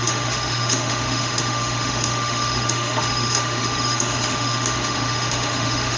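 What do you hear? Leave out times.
B15 planetary stand mixer running with flour in its bowl.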